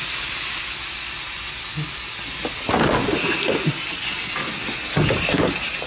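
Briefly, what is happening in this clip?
Aerosol can of party string spraying with a steady hiss.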